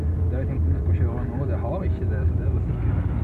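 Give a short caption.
Car driving, heard from inside the cabin: a steady low rumble of engine and road noise, with indistinct voices over it.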